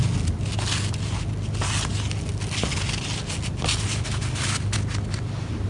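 Cardboard trading cards being slid across one another by hand: faint, short papery swishes of card stock rubbing, repeated several times, with a couple of light ticks.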